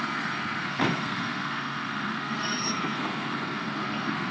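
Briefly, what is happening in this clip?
Hitachi hydraulic excavator's diesel engine running steadily as the machine works its boom.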